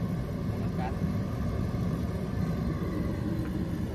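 Kerosene-fired forced-air heater running, its electric fan and kerosene burner making a steady, low-pitched rushing noise that holds an even level throughout.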